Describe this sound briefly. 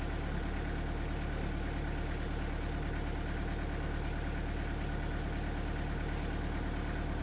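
TimberKing 2020 band sawmill's engine running steadily at idle, with no cutting.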